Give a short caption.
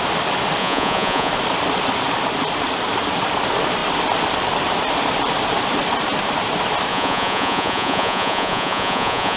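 Small forest waterfall cascading over boulders into a rocky stream: a steady, even rush of water.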